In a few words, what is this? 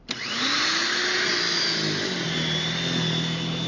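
snow thrower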